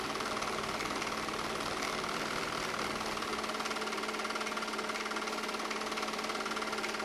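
8mm film projector running: a steady motor hum with a fast, even clatter from the film-advance mechanism.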